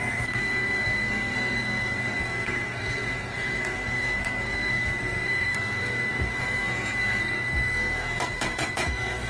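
A saucepan of instant noodles bubbles on the stove under a steady hum with a thin high whine. About eight seconds in come four quick sharp clicks, then one louder clack: the tongs knocking against the pot.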